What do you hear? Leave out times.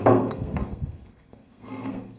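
Steel rod and pliers working the rusty steel folding hinge of an old kick scooter as it is taken apart: an irregular series of metal knocks, clinks and scrapes.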